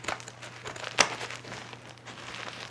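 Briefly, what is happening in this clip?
Plastic courier mailer bag crinkling and crackling as it is handled and cut open with a pair of large scissors.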